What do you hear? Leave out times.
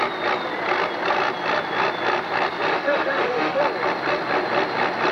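Farm stock pulling tractor's diesel engine running at the sled hook-up without moving, steady and loud, with a regular pulsing beat and a steady high whine over it.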